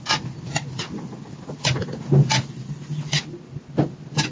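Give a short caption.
Metal spatula clinking and scraping against an aluminium wok while cooked chicken gizzards are scooped out into a bowl: a string of irregular sharp clicks, over a faint low hum.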